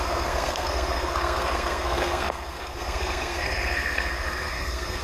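Loram rail grinder train running in the distance, a low steady rumble under a constant high drone of insects. A single sharp click about two seconds in, after which the sound briefly drops.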